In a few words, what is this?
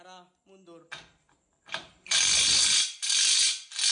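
impact wrench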